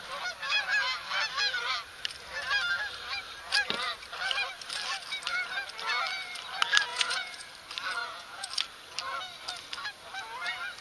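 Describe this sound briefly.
A flock of birds calling continuously, many overlapping calls at once, with a few sharp knocks and clicks among them.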